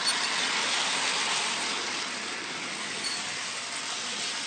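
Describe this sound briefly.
Bachmann Gordon HO-scale electric model train, the locomotive pulling one coach along the track: steady motor and wheel running noise.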